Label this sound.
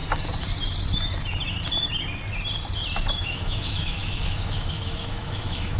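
bird song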